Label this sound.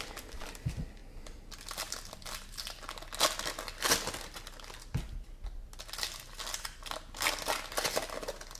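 foil wrapper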